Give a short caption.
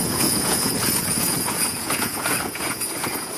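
Hooves of a four-horse hitch of Belgian draft horses trotting, pulling a wheeled carriage, a dense run of quick hoofbeats.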